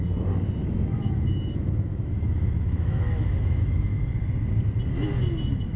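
A procession of cruiser and touring motorcycles riding past in a long line, their engines making a steady low rumble. Individual bikes shift in pitch as they go by close, about three and five seconds in.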